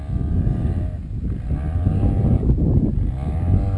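Off-road vehicle's engine running under a heavy low rumble as it climbs a rough dirt road, its pitch rising and falling again and again as the throttle works.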